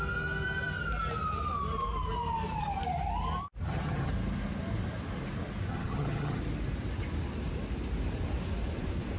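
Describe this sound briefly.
Emergency-vehicle sirens over steady city traffic rumble.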